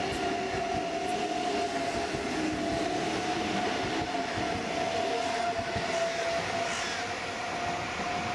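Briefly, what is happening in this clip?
ICE 3 high-speed train pulling away from the platform, its electric traction drive whining as several tones together.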